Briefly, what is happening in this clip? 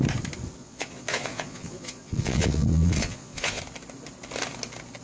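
Plastic pieces of a Wolf Tooth Cube, a skewb-type twisty puzzle, clicking and rattling as its layers are twisted by hand.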